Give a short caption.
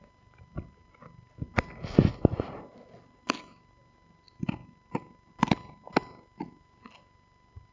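A husky chewing a rawhide-style bone: irregular clicks and crunches of teeth on the bone.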